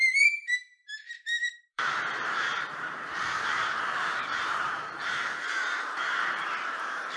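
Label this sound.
birds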